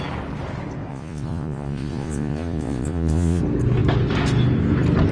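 Car engine running with a steady low hum that grows louder about one and a half seconds in, with a couple of faint sharp cracks about four seconds in.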